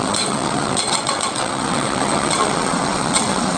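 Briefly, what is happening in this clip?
Hydraulic breaker on a Kobelco SK200 excavator hammering into the road surface in runs of rapid, even blows that stop and start, over the excavator's engine.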